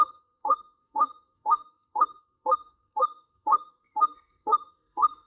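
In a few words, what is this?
waterhen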